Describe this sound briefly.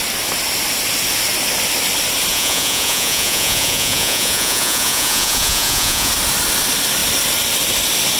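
Waterfall: a steady, hissing rush of falling water that holds evenly without a break.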